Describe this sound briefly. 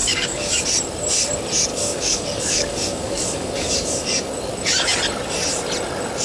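Bush ambience: a steady high-pitched insect trill under frequent short chirping calls from insects and birds.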